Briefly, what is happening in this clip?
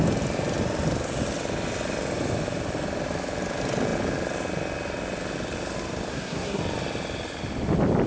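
Outboard motor running under a steady rush of breaking surf as a small fishing boat pushes out through the waves.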